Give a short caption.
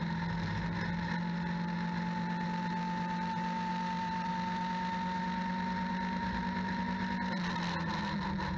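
Mitjet race car's engine heard from inside the cockpit, running hard under load in fourth gear.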